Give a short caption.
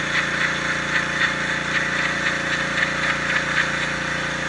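High-pressure washer running: a steady pump hum under the hiss of its water jet on bluestone.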